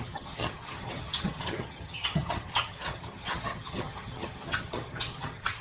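A person eating rice and pork gravy with the fingers: quiet, irregular wet clicks and smacks of the mouth while chewing.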